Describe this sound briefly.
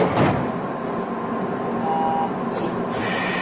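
Inside the passenger car of a JR West 201 series electric train pulling away.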